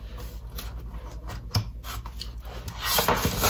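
Paper rustling and soft clicks from a picture book being handled, its pages turned, with the rustle loudest near the end.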